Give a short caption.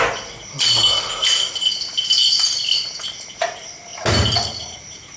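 Someone coming in through a door.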